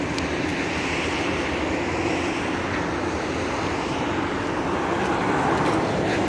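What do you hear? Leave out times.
Steady road traffic noise from cars on a city street, an even hum that swells and fades gently.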